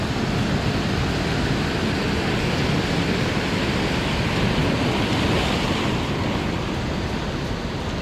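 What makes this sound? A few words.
ocean waves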